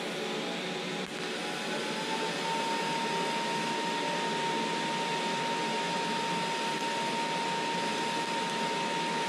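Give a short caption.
TIG welding on stainless steel exhaust tubing.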